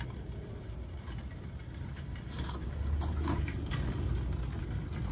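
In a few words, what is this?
pickup truck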